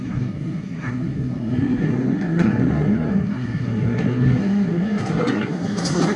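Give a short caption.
Automatic incense-stick making machine running with a steady motor hum, with sharp clicks and clatters as bamboo sticks are handled and fed in.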